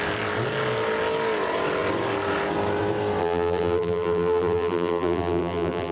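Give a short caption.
Chevy S-10 drag truck's carbureted engine revving hard in a burnout, the revs swinging up and down several times.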